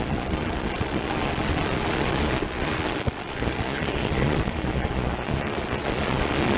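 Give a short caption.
Go-kart engine running at speed, heard from the driver's seat with heavy wind rush and tyre rumble over it.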